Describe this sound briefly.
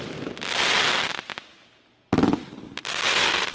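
Consumer aerial fireworks going off one after another.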